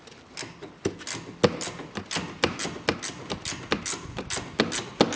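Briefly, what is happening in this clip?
Ratcheting wrench clicking in fast runs as a suspension nut on the strut is worked, with short pauses between runs.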